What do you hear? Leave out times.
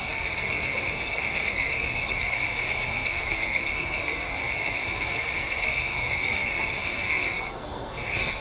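Small spinning reel being cranked steadily, a continuous gear whir as a crankbait is retrieved.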